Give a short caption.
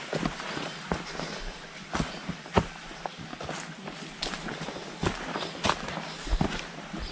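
Footsteps of a person walking along a leaf-strewn dirt forest trail.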